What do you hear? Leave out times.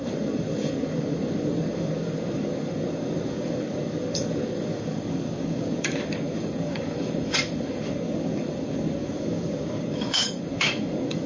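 Blacksmith's tongs clinking against the steel workpiece and leg vise as the piece is gripped and lifted out: a few scattered sharp metal clinks.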